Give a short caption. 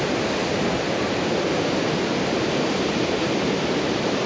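Steady rush of a waterfall and a fast gorge stream, with the water running high.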